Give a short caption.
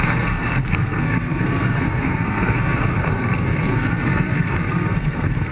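Steady ride noise from a handlebar-mounted camera on a road bike: wind buffeting the microphone and tyres on rough pavement, with frequent small clicks and rattles. Car traffic runs alongside.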